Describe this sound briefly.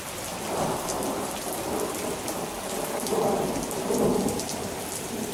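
Thunderstorm: steady rain falling on surfaces, with thunder.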